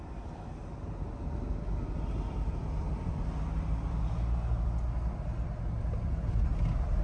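Mahindra Thar driving: a low, steady engine and road rumble that slowly grows louder.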